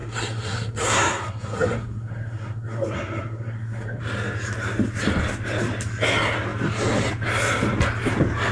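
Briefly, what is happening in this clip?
Grapplers breathing hard and panting, with irregular scuffs and rustles of bodies and clothing shifting against each other, over a steady low hum.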